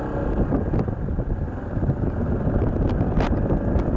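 Yamaha Serow 250's single-cylinder four-stroke engine running as the bike rides along a wet road, with wind noise on the microphone. A few sharp ticks come through in the second half.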